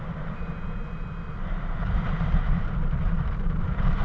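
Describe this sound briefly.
Wind buffeting the microphone during a paraglider flight.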